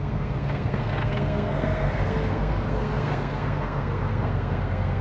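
Volvo wheeled excavator's diesel engine running steadily under load as it digs and lifts a bucket of soil.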